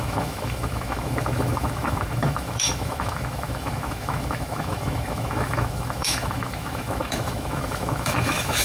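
Spicy cod stew bubbling at a steady boil in a stainless steel pot, with sharp clinks of a metal ladle against the pot as the foam is skimmed off. The two loudest clinks come about two and a half and six seconds in.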